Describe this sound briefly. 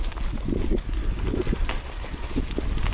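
Bicycle rolling along a dirt forest trail, its tyres crackling through dry leaf litter and the frame rattling with many small clicks over the bumps.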